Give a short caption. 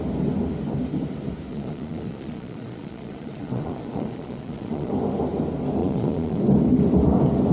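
Rolling thunder rumbling over steady rain during a severe thunderstorm.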